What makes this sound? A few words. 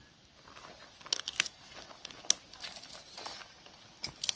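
knife chopping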